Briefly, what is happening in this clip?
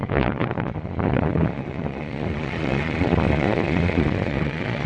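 A vehicle's engine running steadily as it travels along a road, with wind buffeting the microphone.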